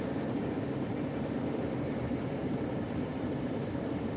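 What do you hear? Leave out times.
Steady rumble of a van driving along a road, engine and tyre noise heard from inside the cabin.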